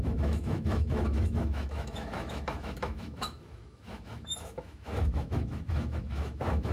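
Cloth rag scrubbing back and forth over a 1974 Porsche 911's old textured undercoating in quick, scratchy rubbing strokes, as the underbody is cleaned and degreased before a fresh coat. The strokes let up for a moment about three and a half seconds in, then resume.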